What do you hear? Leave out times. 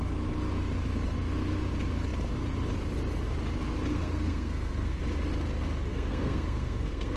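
Adventure motorcycle riding along a gravel dirt road: the engine runs steadily under heavy, even wind rumble on the bike-mounted camera's microphone.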